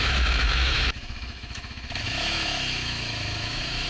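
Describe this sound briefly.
Yamaha Raptor 700R quad's single-cylinder engine pulling under throttle, with wind rushing over the helmet-camera microphone.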